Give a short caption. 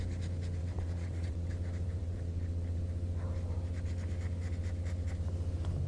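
A small round watercolor brush scratching and dabbing lightly on paper, heard as clusters of faint short scratchy ticks, over a steady low hum.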